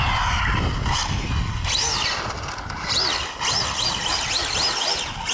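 High-pitched whine of an Arrma Infraction RC car's TP Power 4076 brushless motor, run on 8S, and its drivetrain as the car drives along the road. The pitch rises and falls several times with the throttle, and the wind rumbles on the microphone at first.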